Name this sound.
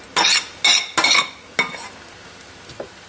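spoon on pan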